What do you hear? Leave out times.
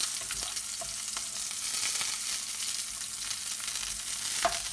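Sliced mushrooms sizzling in a non-stick frying pan, stirred with a wooden spoon that scrapes and knocks against the pan now and then.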